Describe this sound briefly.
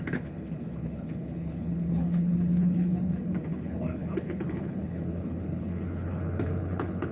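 Airliner cabin noise.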